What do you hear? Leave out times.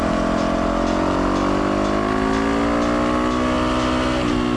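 Yamaha WR450F's single-cylinder four-stroke engine running at road speed.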